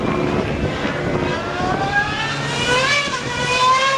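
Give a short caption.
2011 McLaren-Mercedes Formula One car's 2.4-litre V8 accelerating hard. Its high engine note climbs and drops back at each of several upshifts.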